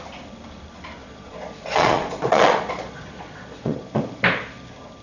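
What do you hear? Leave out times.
Irregular knocks, rustles and clatter of packaging and small parts being unpacked and set down on a table.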